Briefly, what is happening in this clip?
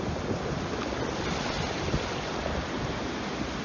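Gentle surf washing on a sandy beach, a steady rushing noise, with wind buffeting the microphone.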